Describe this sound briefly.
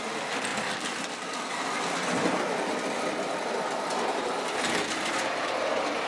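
O-gauge electric toy train running on three-rail track: the motor whirs and the wheels clatter along the rails, with irregular louder clicks and clunks. The running is uneven, herky-jerky, which the owner puts down to a bent pin on a drive wheel binding the side rods.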